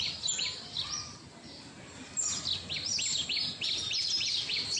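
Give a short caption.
Many small birds chirping in a dense, continuous chorus of quick high chirps.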